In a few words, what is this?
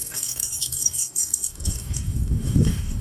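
metal jingling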